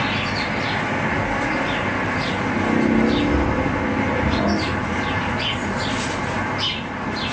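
House sparrows chirping from a bird video played on a television, heard through the TV's speakers: many short, separate chirps over a steady background hiss.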